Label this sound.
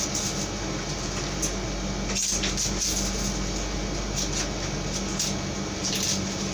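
plastic bag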